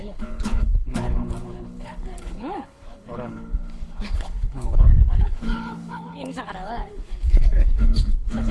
leioa bellas artes campa
friday, december 11th... some people drinking beer and singing in a warm afternoon in the CAMPA of the faculty.
songs by Xandra